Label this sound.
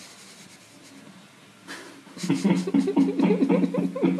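laughter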